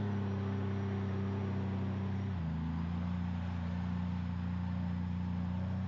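250-horsepower outboard jet motor of a Rock Proof River Rocket jet boat running steadily under way at moderate throttle. Its pitch drops slightly about two and a half seconds in and rises again near the end.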